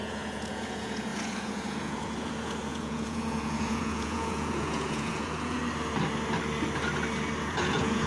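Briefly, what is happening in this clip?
Hyundai 210 crawler excavator's diesel engine running at a steady hum while it digs and swings.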